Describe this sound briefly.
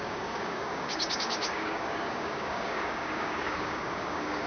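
Honey bees humming around an open hive: a faint steady drone, with single bees' flight tones passing now and then.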